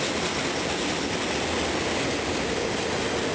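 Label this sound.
freight train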